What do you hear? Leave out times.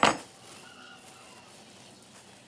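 Chickens clucking in short, bending calls, with two sharp knocks.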